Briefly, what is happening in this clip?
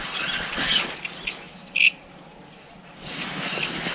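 Small birds chirping in short bursts.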